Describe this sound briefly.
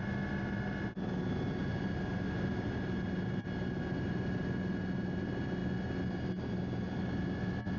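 Helicopter engine and rotor noise heard from inside the cabin: a steady loud drone with a low hum and high whining tones.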